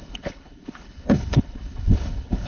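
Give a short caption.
Knocks and thumps aboard a small wooden outrigger fishing boat.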